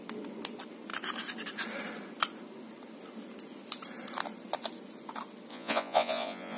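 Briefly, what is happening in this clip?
Handling noise of a small red aluminium power bank case being put together: scratchy scraping and scattered sharp clicks as the plastic battery holder is pushed into the metal tube.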